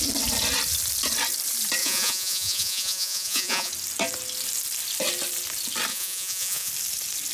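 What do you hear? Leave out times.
Metal spatula scraping and knocking against a large aluminium wok in irregular strokes, over the steady sizzle of garlic and onion frying in oil, the first sauté of a pansit guisado.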